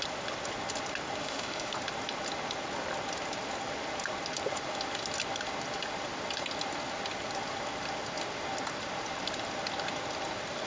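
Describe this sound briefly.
Underwater reef ambience.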